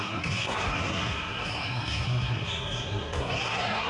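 Sports shoes squeaking on a wooden sports-hall floor, many short high squeaks overlapping, with a few sharp knocks: one at the start, one about half a second in and one near the end.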